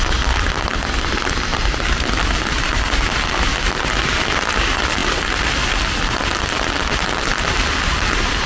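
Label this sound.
rain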